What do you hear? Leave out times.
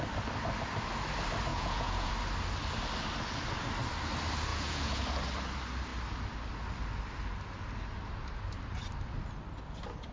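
Traffic on wet streets: cars passing with tyres hissing on the wet road over a steady low rumble.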